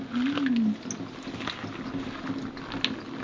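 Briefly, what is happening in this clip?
Water running from a kitchen tap into a sink, with small clicks and knocks of things being handled in it.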